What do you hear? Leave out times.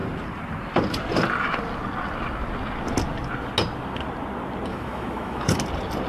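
Stunt scooter wheels rolling over tarmac and ramps, broken by several sharp clacks of the scooter landing and striking the ramps.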